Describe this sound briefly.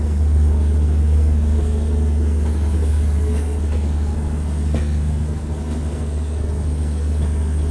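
Diesel locomotive engine running with a steady, loud low drone, heard from the open doorway of a passenger coach.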